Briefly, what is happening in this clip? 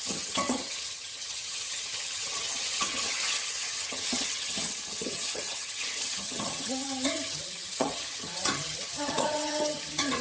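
Pork pieces frying in a stainless steel pot with a steady sizzle, while a metal spoon stirs and scrapes against the pot with scattered clicks.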